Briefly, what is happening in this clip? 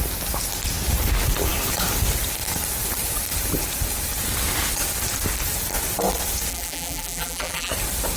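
Eating and grilling close up: beef rib meat sizzling on a mini brazier, with irregular clicks of utensils and chewing, busier in a couple of stretches.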